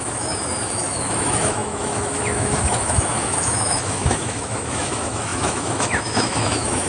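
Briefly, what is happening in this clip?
A steady high-pitched insect drone.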